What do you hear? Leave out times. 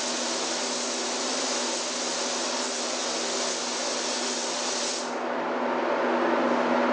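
Compressed air hissing steadily through a gravity-feed paint spray gun as it lays down paint, over a steady low hum.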